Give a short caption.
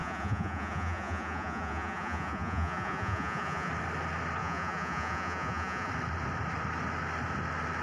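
Wheeled excavator's diesel engine running steadily under working load as it digs and swings earth to a dump truck, with a steady high whine over the engine's low hum.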